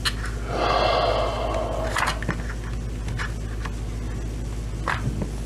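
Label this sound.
chainsaw clutch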